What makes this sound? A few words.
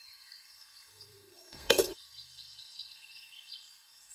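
bricks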